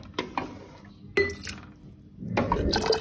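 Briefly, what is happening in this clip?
A couple of light knocks.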